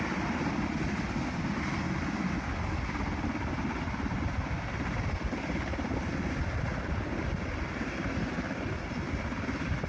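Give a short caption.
Military helicopter flying close by: a steady, rapid chop of the rotor blades over the turbine engine's noise.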